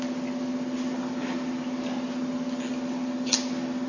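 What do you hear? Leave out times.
A steady low hum.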